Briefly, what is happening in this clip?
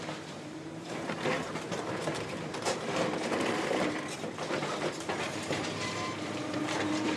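Heavy hydraulic excavators running steadily while their demolition jaws break up a concrete bridge deck.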